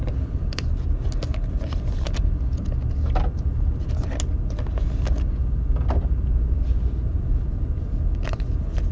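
Glossy chrome trading cards being handled and flipped through by hand: scattered light clicks and rustles as the cards slide over one another, over a steady low hum.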